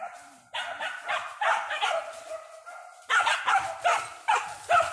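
Hunting dogs giving tongue: drawn-out yelping calls, then from about three seconds in a fast run of loud barks, two or three a second.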